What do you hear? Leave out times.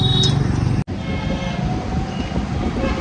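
City street traffic heard from an open-sided carriage: a steady rumble of motor vehicles.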